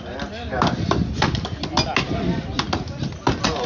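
Axes chopping into logs in an underhand wood chop: sharp wooden chops at an uneven rhythm from several choppers at once, some strokes loud and close, others fainter.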